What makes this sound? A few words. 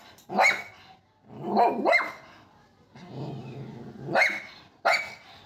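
dog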